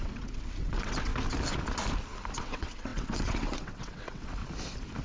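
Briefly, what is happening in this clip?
Enduro mountain bike riding fast down a dirt forest trail: tyres rolling over dirt and roots, with the bike knocking and rattling at each bump. Wind rushes over the camera microphone as a steady low rumble.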